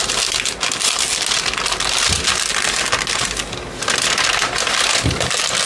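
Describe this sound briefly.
A mailer bag being opened and handled, crinkling and rustling in a dense run of crackles, with a couple of soft thumps.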